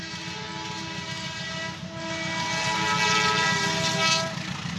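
Horn of a CC201 diesel-electric locomotive blowing as the train approaches, in two long blasts, the second longer, over a low rumble that grows louder.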